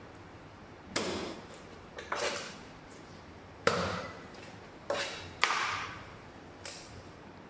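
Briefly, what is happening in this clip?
Knife cutting raw tuna into chunks on a wooden cutting board, with pieces of fish and the knife knocked and laid down on the board: about ten sharp, irregular knocks.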